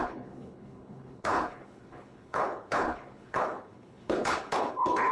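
Slow hand claps, about ten single claps with echoing tails, spaced more than a second apart at first and quickening toward the end. A short steady beep sounds near the end.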